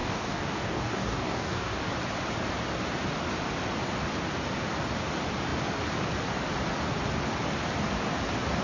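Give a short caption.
Steady, loud rush of water pouring over Ocqueoc Falls, the cascade on the Ocqueoc River.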